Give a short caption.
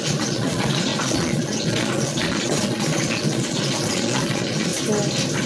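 Steady hiss of running water, with a few faint clicks and knocks.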